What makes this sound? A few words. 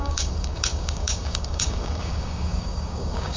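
lighter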